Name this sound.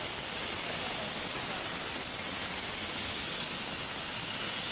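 steam locomotive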